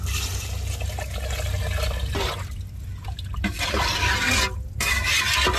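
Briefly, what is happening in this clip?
Water being poured and splashed into a pot of squid simmering in masala, in several pours with short breaks, and the liquid stirred with a perforated steel ladle: the water for cooking the biryani rice.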